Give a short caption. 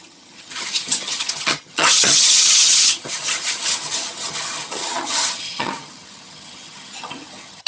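Metal lathe parts clinking and knocking against each other, with stretches of rubbing and scraping, as the lathe is taken apart and cleaned.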